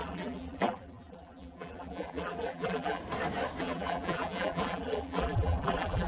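A chef's knife cutting through bacon on a plastic cutting board: a sharp knock of the blade on the board just under a second in, then rapid rasping strokes about four a second. Wind rumble comes in near the end.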